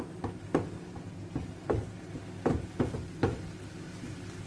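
Wooden spatula stirring and scraping a sizzling mixture of onions, peppers and minced meat in a frying pan, with irregular knocks of the spatula against the pan over a steady frying sizzle.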